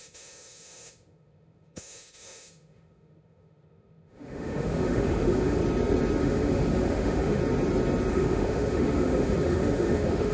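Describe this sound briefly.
Paint spray gun hissing with compressed air, stopping and restarting several times.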